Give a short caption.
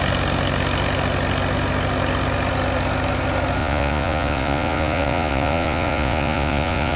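Tractor diesel engine running steadily under load, driving a National wheat thresher, with the thresher's drum and fan whirring and hissing as wheat straw is fed through.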